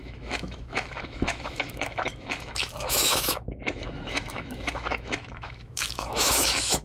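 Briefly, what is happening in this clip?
Close-miked mouth sounds of someone eating grilled bulgogi and kimchi: wet chewing with crisp crunches and a rapid run of small clicks.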